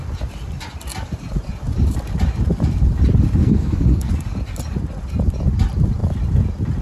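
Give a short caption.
Low, uneven rumble of wind on the microphone, swelling and fading, with scattered small clicks and knocks as a young macaque handles and eats fruit at a wooden table.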